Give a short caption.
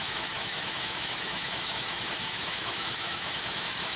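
18 HP single-cylinder double-acting steam engine running, with a loud, steady hiss of steam.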